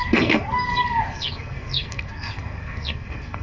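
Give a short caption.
Chicks peeping over and over.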